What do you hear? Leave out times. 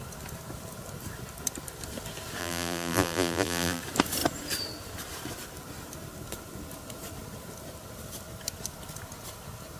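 Campfire crackling with faint scattered pops, mixed with light rustling of a dog's paws on dry pine needles and forest litter.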